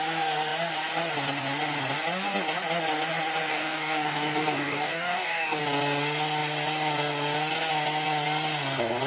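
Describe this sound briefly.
Chainsaw running at high revs and cutting through wood, its pitch sagging briefly several times as the chain bites under load.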